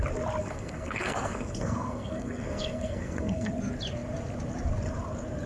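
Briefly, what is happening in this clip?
Calm seawater splashing and lapping softly in irregular small swishes, as a child wades waist-deep and stirs the water.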